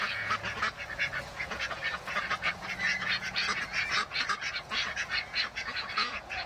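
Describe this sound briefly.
A flock of poultry calling loudly and continuously.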